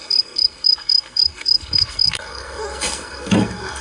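A cricket chirping in the grass, a high, even pulse about four times a second, which stops a little over two seconds in. Near the end comes a single loud thump.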